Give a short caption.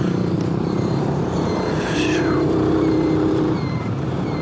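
Motorcycle engine running steadily as it rides along the road, with road and wind noise.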